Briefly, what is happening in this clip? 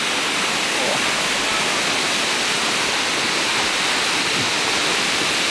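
Waterfall plunging into a rock pool.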